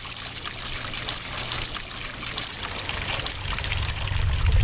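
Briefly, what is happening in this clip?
Water pouring and trickling, with many small splashes.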